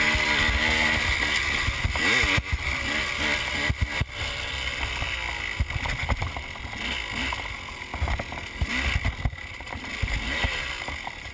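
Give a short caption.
KTM enduro dirt bike engine revving up and down repeatedly as it is ridden over rough ground. Knocks and rattles come through as the bike jolts over bumps.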